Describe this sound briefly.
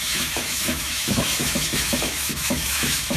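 Folded paper towel rubbing oil around the inside of a hot cast iron skillet, a fast, even run of short scrubbing strokes. The pan is being seasoned: a thin coat of flaxseed oil is being spread over its surface.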